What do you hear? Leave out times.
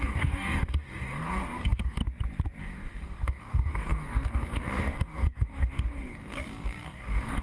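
Kawasaki KX250F motocross bike's four-stroke single-cylinder engine, heard from the rider's helmet, revving up and falling back again and again as it accelerates and shifts around a dirt track, with wind rumble and knocks over the helmet microphone.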